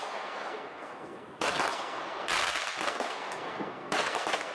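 Consumer aerial fireworks going off in quick clusters of sharp bangs, about one cluster every second, each trailing off into a lingering echo.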